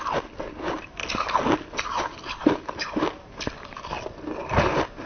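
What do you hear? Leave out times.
A person eating frozen, sugar-coated jelly balls, heard close on a lapel mic: repeated crisp, irregular crunching as the icy balls are bitten, with chewing in between.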